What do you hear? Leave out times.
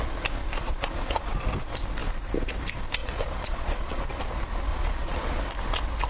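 Close-miked chewing and wet mouth smacks of a person eating soft steamed buns, with many short clicks scattered throughout, over a steady low rumble.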